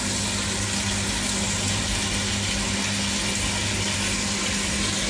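Lardons frying in melted butter in a pan, a steady sizzle over a low constant hum.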